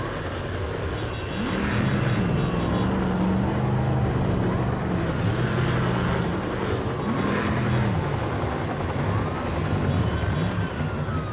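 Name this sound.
police siren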